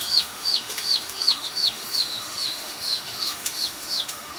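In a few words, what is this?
chick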